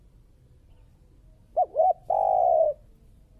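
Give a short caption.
Spotted dove cooing.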